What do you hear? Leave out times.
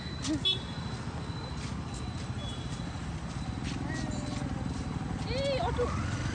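Steady low rumble of outdoor urban background noise.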